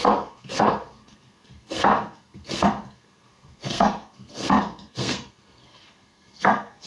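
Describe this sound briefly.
Kitchen knife chopping a red Tropea onion on a wooden cutting board.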